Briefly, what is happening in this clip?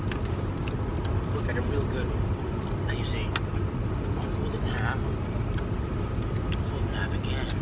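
Steady low rumble of a car heard from inside the cabin, with a few short sharp sounds over it.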